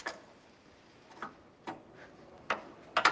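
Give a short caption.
Metal clinks and knocks from a socket and extension being handled and set on a bolt.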